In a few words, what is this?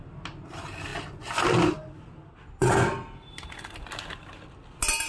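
cat food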